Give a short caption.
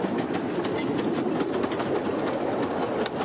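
Narrow-gauge steam train running past close by.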